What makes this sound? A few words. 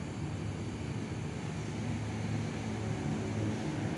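rumble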